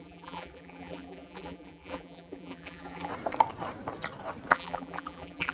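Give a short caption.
Close-up crunching and chewing of fuchka: crisp hollow puri shells, dipped in tamarind water, bitten whole. Many short crunches run throughout.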